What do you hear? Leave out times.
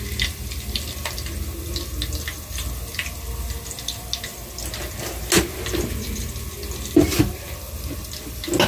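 Steel spoon stirring and scraping frying onions in an aluminium pot.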